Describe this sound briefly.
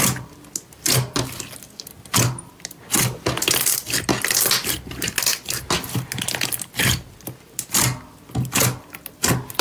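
Hands pressing, poking and pulling a large sheet of clear slime: a dense run of sticky crackles, pops and clicks as it is squeezed and stretched, with short lulls.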